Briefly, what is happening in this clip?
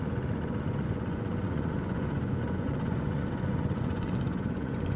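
Single-cylinder Kubota ZT diesel engines of two-wheel walking tractors running steadily under load with a rapid, even chug as they pull cage wheels through a flooded rice paddy.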